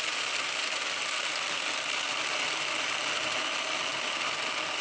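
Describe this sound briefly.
Ryobi 18V cordless drill driving a chainsaw attachment, its chain cutting through a branch.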